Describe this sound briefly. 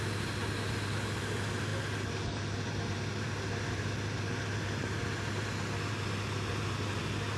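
Laverda combine harvester running steadily with a constant low engine hum while its unloading auger empties wheat grain from the grain tank into a trolley.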